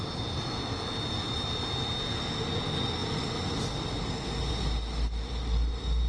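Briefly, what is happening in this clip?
Mitsubishi T-2 jet engines spooling up on start.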